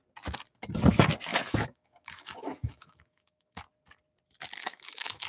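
A cardboard box of trading-card packs being opened, with cardboard scraping and tearing in a few short bursts. After a couple of sharp clicks, the foil card packs crinkle steadily as they are handled, from about four seconds in.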